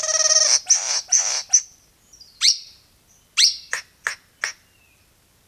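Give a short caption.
Albert's lyrebird singing: a varied string of calls separated by short gaps. It runs through harsh buzzy notes, rising whistles and quick runs of clicks.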